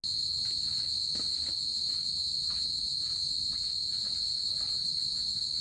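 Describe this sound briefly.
Crickets chirring in a steady high-pitched chorus.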